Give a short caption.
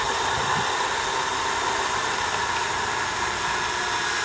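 STIHL battery chainsaw running steadily as it cuts through a wooden post.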